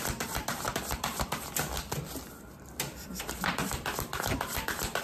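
A tarot deck being shuffled by hand: a rapid patter of cards slapping together, several a second, with a lull of about a second near the middle.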